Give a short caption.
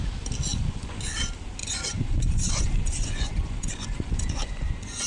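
Irregular stirring and scraping in a metal pot of coconut milk boiling down over a wood fire for salt mackerel rundown, with bouts of low rumble. A sharp clack.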